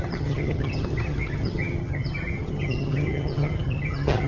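Small birds chirping over and over, short high chirps and quick falling notes, over a steady low rumble, with a sharp knock near the end.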